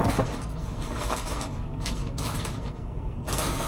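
Scattered rustles and light knocks of objects being handled and moved about.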